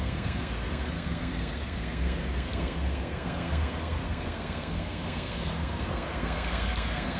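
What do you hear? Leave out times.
Street traffic noise with a steady low rumble.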